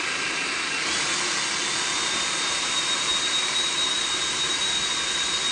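Countertop food processor motor running at full speed, pureeing softened cauliflower with canned pumpkin. Its steady high whine steps up in pitch about a second in.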